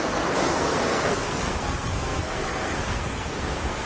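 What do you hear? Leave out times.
Steady rush of ocean surf on a beach, mixed with wind buffeting the microphone.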